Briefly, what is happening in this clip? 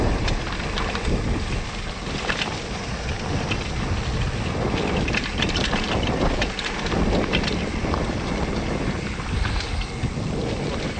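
Mountain bike riding fast down a rough dirt trail: steady wind rush on the microphone over the tyres' rolling noise, with constant rattling and knocking from the bike over bumps and roots.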